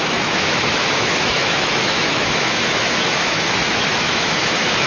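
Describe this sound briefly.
Steady rushing of a waterfall, an even roar of falling water that holds level throughout.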